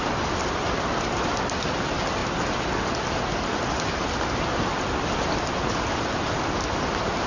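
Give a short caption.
Steady rain falling, an even hiss with many scattered sharp ticks of individual drops striking a surface.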